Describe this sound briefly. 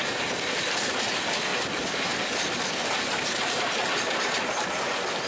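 Steam-hauled passenger train running along the line: a steady, unbroken noise of wheels on the rails.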